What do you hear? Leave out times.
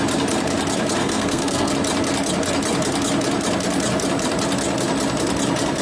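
CY-B450 sharp-bottom paper bag making machine running at production speed: a rapid, even mechanical clatter that holds steady throughout.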